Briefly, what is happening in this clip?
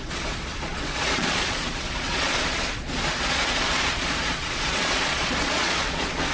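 Plastic packaging bag rustling and crinkling steadily as a vacuum-sealed dog bed is pulled out of it and the plastic is handled.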